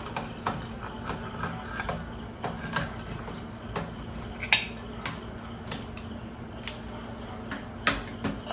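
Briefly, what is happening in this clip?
Hand-crank can opener being turned around a metal can: a run of irregular clicks and ticks as the cutting wheel bites and steps around the rim, over a steady low hum.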